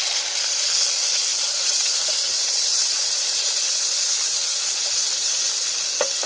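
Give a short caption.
Ground mutton-and-beef burger patty sizzling in hot oil in a frying pan.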